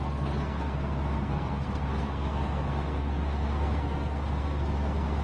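Vehicle engine running steadily with road noise, heard from inside the cabin while driving on an unpaved dirt road: a constant low hum under an even rumble.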